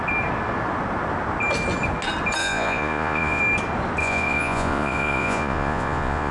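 Railcar mover's backup alarm beeping about once a second over the steady running of its engine, with a few sharp knocks around two seconds in.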